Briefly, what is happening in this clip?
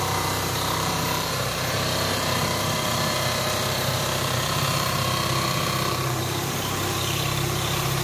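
Bosch corded jigsaw sawing through a door panel, its blade stroking steadily.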